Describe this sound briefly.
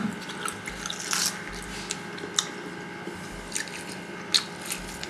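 A person biting and chewing a fried chicken wing coated in mild sauce, close to the microphone: quiet, scattered wet smacks and small crunchy clicks.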